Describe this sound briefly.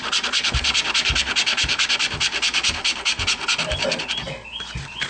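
Scratch-off lottery ticket being scratched.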